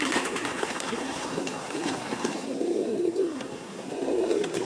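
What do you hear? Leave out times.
A flock of Macedonian dunek pigeons cooing, many birds' low, warbling coos overlapping without a break.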